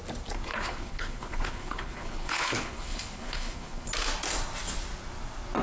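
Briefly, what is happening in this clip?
Hand screwdriver clicking and scraping as T20 Torx screws are backed out of a car door panel. Several short, louder scuffs of handling come at intervals.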